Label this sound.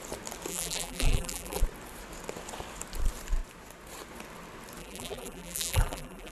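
gift wrap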